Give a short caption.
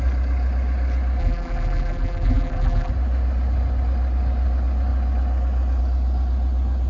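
Kobelco excavator's diesel engine running steadily, a deep even hum.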